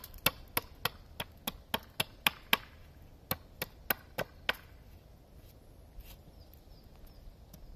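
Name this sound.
axe chopping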